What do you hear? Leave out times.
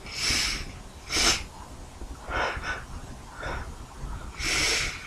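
A person stifling sneezes, held back in the nose and throat, between breathy gasps.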